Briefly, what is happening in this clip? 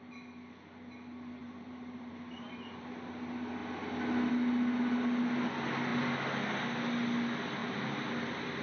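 NJ Transit diesel locomotive passing close by, pulling double-deck coaches.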